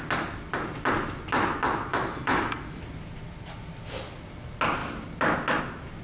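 Chalk striking and tapping on a chalkboard as words are written: a quick run of sharp ticks for about three seconds, a pause, then three more about two-thirds of the way through.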